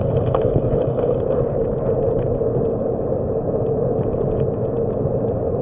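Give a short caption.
Bicycle tyres rolling on asphalt trail, a steady rushing hum dotted with small clicks and rattles from the bike.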